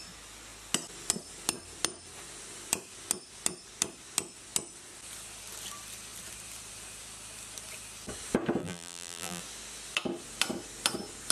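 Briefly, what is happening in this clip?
Hammer driving a chisel into the old copper windings of a water-turbine generator's cast-iron stator housing: many sharp metal strikes in irregular runs, quick in places, with pauses between.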